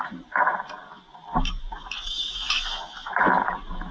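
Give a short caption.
Scuba diver breathing through a regulator underwater: an exhalation of bubbles with scattered clicks and short surges.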